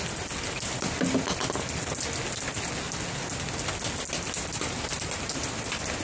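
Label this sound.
hand tools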